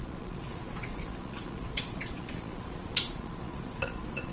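Close-up wet eating sounds: sauce-coated seafood being handled and chewed, with a few sharp clicks, the loudest a little past two and a half seconds in.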